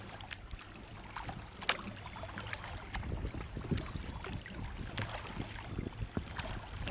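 Plastic kayak moving along calm creek water: many scattered small ticks and light splashes from paddling and water against the hull, over a steady low rumble of wind on the bow-mounted camera's microphone.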